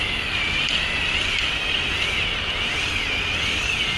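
Lego Technic halftrack model's electric motors and plastic gearing whining, the pitch wavering up and down as it drives, with three sharp clicks in the first two seconds.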